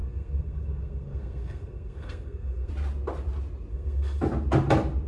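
Knocks and clatter of kitchen items being put away, a few separate bumps with the loudest pair about four seconds in, over a steady low hum.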